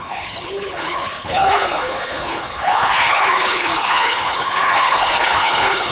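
Spectators' voices shouting and calling out to the fighters, many overlapping at once in a large hall.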